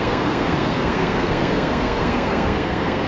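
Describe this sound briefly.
Ocean surf breaking and washing up the beach: a steady rushing noise.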